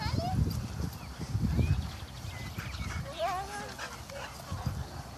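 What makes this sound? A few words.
dog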